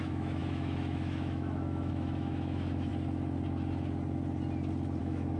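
Crab boat's engine and deck machinery running with a loud, steady drone. A short knock or clatter comes right at the start.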